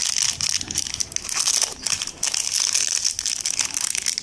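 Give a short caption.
Clear plastic wrapping around coins and cardboard coin holders crinkling and crackling in the hands as it is cut and pulled open, in irregular crackles.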